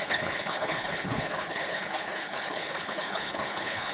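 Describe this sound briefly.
Screw-extrusion briquetting machine running, pressing coffee husk into briquettes with a steady mechanical grinding rattle.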